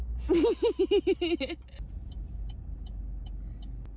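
Car cabin with a steady low engine and road rumble. About half a second in, a girl's voice gives a quick run of about eight pitched, rising-and-falling notes lasting about a second, and after it faint regular ticking comes in, about four ticks a second.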